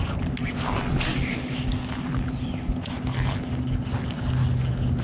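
Baitcasting reel being cast and cranked: a few sharp clicks over a steady low hum.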